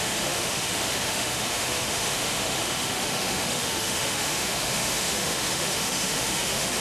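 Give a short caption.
Steady noise of a car driving in rain on a wet road, heard from inside the cabin: tyres hissing on the wet surface and rain on the car.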